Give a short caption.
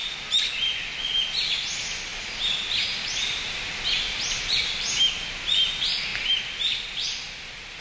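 Wild forest birds calling and singing.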